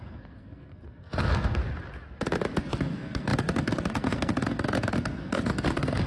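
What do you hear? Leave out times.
Daytime fireworks display.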